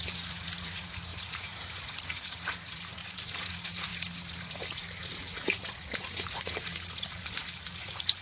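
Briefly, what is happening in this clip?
Water trickling steadily from an open garden hose into wet soil, with scattered small splashes and clicks as an Airedale terrier paws and noses at the muddy puddle.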